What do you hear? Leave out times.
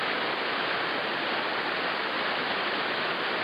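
Whitewater rapids: a big river rushing and churning over rocks, a dense, steady water noise with no letup.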